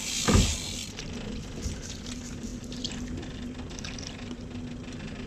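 A single thump about half a second in, then steady low noise from the boat on the water with faint water sounds, small scattered knocks and a faint steady hum.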